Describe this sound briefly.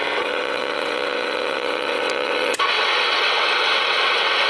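Shortwave radio receiver being tuned across the bands.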